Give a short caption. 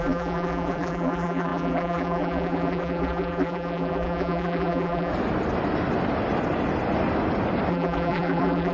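Steady rushing noise.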